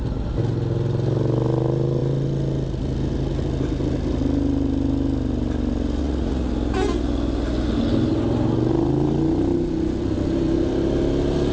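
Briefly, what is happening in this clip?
Ducati Monster 821's L-twin engine under way on a winding road, its pitch rising and falling again and again as the rider opens and closes the throttle and shifts gears.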